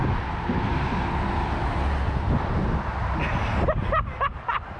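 Wind rushing over the microphone along with traffic rumble while riding an electric scooter. About three and a half seconds in, the rushing eases and a voice calls out briefly.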